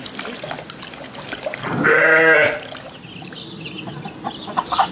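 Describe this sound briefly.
A Peacock goat bleating.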